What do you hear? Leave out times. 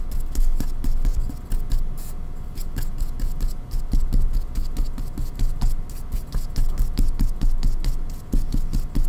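Flat paintbrush stroking acrylic paint onto paper: an irregular run of short scratchy brush strokes, picking up paint from the palette between strokes.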